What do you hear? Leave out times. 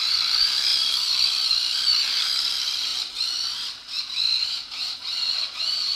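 Small electric motor and gears of an LDR/C Skyline GT-R radio-controlled drift car whining, rising and falling in pitch with the throttle, with brief dips where it lets off.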